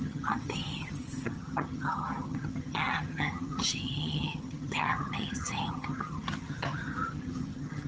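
A woman whispering close to the microphone in short breathy phrases.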